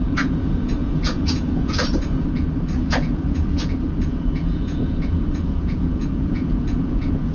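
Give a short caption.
Siemens Combino tram running, heard from the driver's cab.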